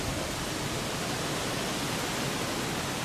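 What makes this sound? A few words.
ambient noise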